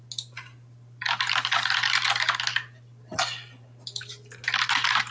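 Rapid typing on a computer keyboard, in two runs of quick clicking: one from about a second in lasting about a second and a half, and another starting past the middle and carrying on to the end.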